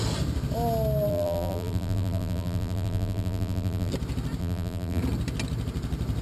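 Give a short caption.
Off-road vehicle engines: a steady low idle.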